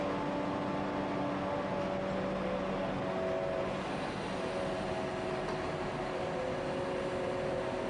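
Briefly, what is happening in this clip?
EP20 dual-system electric locomotive approaching with a passenger train.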